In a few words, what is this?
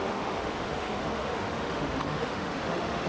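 water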